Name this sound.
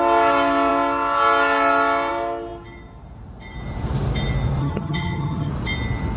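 train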